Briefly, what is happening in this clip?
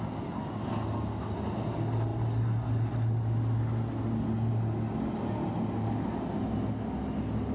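Outboard engines of a Contender center-console boat running at high speed, a steady drone with a low hum over the rush of water and spray.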